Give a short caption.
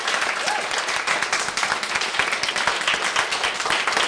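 Small audience applauding: many hands clapping in a dense, steady patter.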